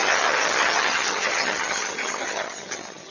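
Audience applauding, the clapping fading away over about three seconds.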